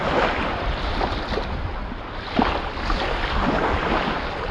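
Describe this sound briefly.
Wind and small waves washing on a lake shore.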